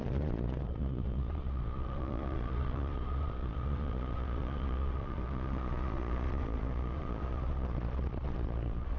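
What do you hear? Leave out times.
Steady loud rumble of a moving vehicle with wind noise.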